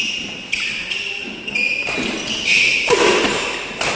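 Badminton doubles rally: rackets striking the shuttlecock in sharp hits about once a second, with players' shoes squeaking on the court floor between shots.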